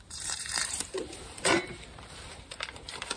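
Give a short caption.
Hands crinkling and tearing thin packaging, with scattered small clicks.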